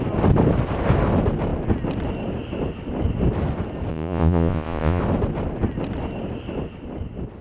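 Strong gusty wind buffeting the microphone: a loud, low, rough rush that swells and eases with each gust.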